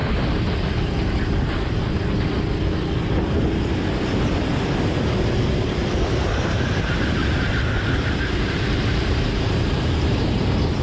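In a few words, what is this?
go-kart engine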